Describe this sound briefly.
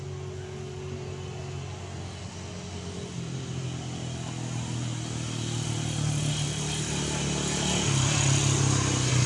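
Motor vehicle engine passing by.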